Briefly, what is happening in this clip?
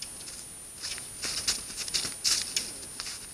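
Moose moving and feeding at a salt lick in crusted snow: irregular crisp crunching and crackling in two clusters, over a faint steady high-pitched whine.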